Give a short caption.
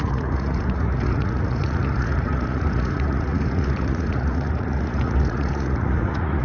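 Wind rumbling steadily on a phone's microphone, with faint light ticks scattered through it.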